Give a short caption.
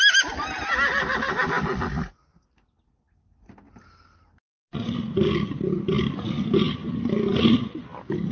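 Plains zebra calling.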